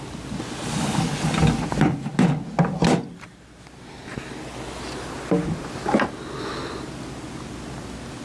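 A run of sharp clicks and knocks: four in quick succession about two seconds in, then two more about five and a half seconds in, over a low steady background hum.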